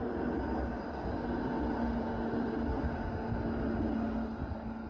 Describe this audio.
Soundscapes > Urban
ratikka8 copy
traffic, tram, vehicle